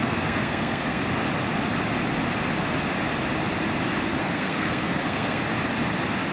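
Steady rushing of seawater gushing out of outlets in the harbour quay wall into slush-covered water, an even noise with no separate knocks or bangs.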